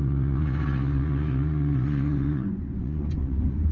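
Chevy pickup's engine heard from inside the cab while driving, a steady drone that breaks up and drops about two and a half seconds in, with a single click shortly after. The truck is a tired, clapped-out parts truck that struggles to pull.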